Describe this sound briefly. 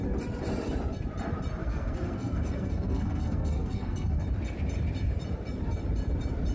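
Empty covered hopper cars of a long freight train rolling past close by.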